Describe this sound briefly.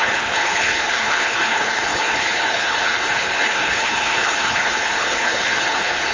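An old hair dryer running steadily at close range, drying wet watercolour paint.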